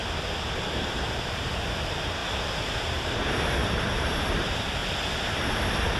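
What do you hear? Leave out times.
Wind rushing over a helmet-mounted camera's microphone as a paraglider flies.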